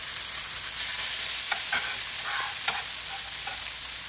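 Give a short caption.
Skinless salmon fillets, oiled and seasoned, sizzling steadily as they sear in a very hot pan on high heat, with scattered small crackles and pops.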